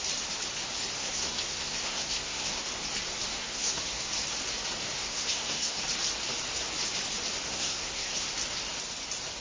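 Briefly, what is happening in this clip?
Steady rain falling.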